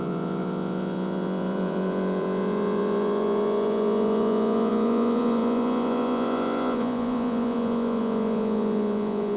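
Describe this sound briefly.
Yamaha YZF-R6's inline-four engine through an Akrapovic megaphone slip-on exhaust.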